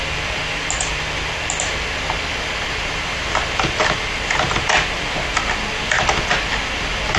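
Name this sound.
computer keyboard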